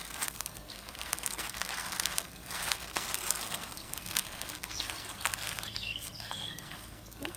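A round wooden stick pressed and pushed along a featherback fish on a bamboo board, squeezing the flesh out: irregular soft scraping and crackling strokes.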